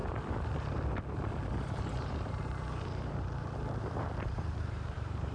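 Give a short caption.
Motorcycle engine running while riding along a street.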